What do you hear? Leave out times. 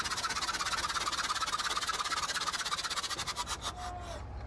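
A T-74 crawler tractor being towed by a KrAZ truck to turn its engine over: the truck's diesel runs under load while the tractor's steel tracks clank.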